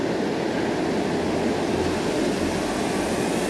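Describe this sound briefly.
Wind blowing across the camera microphone: a steady rushing noise with uneven low rumbles from gusts.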